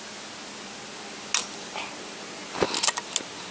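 A single shot from an FX Impact MkII PCP air rifle in .22, a sharp crack about a second in, followed by a run of small metallic clicks and rattles as the rifle's action is worked to load the next slug.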